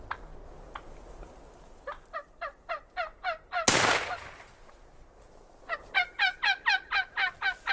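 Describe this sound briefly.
Wild turkeys calling in rapid runs of evenly repeated notes: one short run.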